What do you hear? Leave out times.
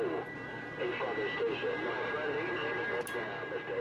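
Galaxy CB radio's speaker receiving other stations on the channel: steady whistling tones over hiss.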